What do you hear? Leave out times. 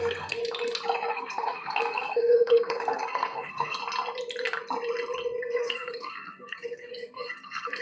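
A thin stream of water poured from a plastic bottle into an open metal drink can, trickling and splashing with one steady note ringing from the can.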